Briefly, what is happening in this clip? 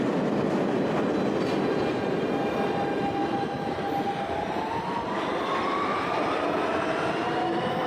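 New York City subway train running past on a far track in an underground station.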